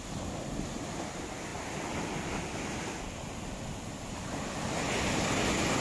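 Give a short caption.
High storm-driven surf breaking and washing up the sandy beach.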